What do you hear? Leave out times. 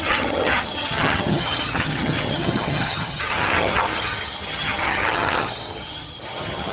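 Rave ENV electric radio-controlled helicopter in flight: a high motor and gear whine with the rotor blades whooshing, the pitch and loudness sweeping up and down over and over as it manoeuvres and passes.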